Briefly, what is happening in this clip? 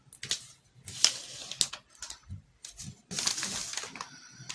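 Pattern paper rustling and crackling under the hands in irregular bursts as a tape measure is walked around the drawn armhole curve to check its length.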